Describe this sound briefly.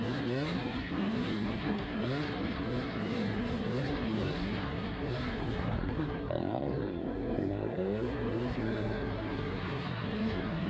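Beta RR250 enduro motorcycle engine, heard from a camera mounted on the bike, revving up and down without a break as it is ridden, with a rush of wind and trail noise over it.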